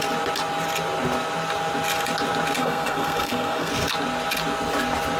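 Narrow hand carving gouge (a #11 veiner) pushed by hand through wood, cutting fine hair lines: a string of short, irregular scraping cuts and clicks.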